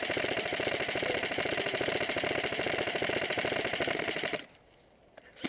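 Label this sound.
airsoft gun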